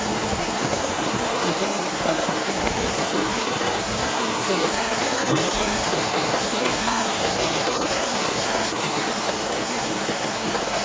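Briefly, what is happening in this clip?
Steady rush of water from a flowing stream.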